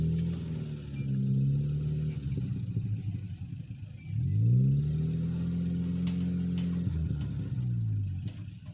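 Off-road vehicle's engine revved hard twice: each time the pitch climbs quickly and holds high for a few seconds. The second run drops away near the end.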